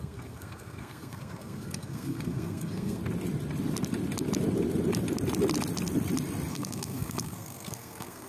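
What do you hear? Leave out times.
Bicycle ride noise: a low rumble of wind and rolling tyres with scattered small clicks and rattles.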